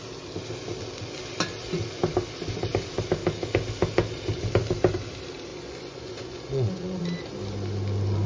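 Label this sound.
frying onion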